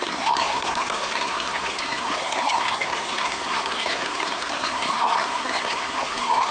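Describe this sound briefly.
A steady rushing, water-like hiss with a few faint short chirps scattered through it.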